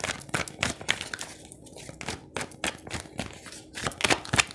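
Tarot cards being handled and shuffled: a run of irregular quick snaps and rustles, thinning out briefly in the middle and bunching up again near the end.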